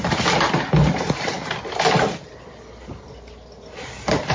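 Hands rummaging through a box of makeup products: packaging rustling and small bottles knocking together, in irregular bursts with sharper knocks near the start and near the end.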